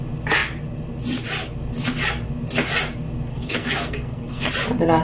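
Kitchen knife slicing a green vegetable on a plastic cutting board: a series of short, irregular cutting strokes, about one or two a second.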